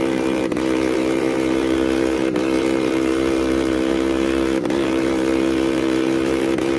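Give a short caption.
Two-stroke Vespa scooter engine idling steadily.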